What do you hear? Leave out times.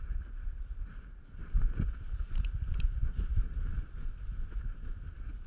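Handling noise from a GoPro Hero on a running dog's chest harness: a dense, irregular low rumble of thumps and rubbing as the dog runs and turns.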